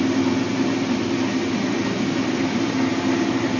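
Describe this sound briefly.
Metal planer running, its table travelling the lathe bed under the cutting tool with a steady machine drone.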